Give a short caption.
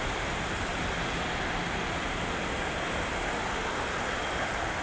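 Jet engine rumble of a departing Boeing 747-400F freighter, a steady low roar slowly fading as the aircraft climbs away.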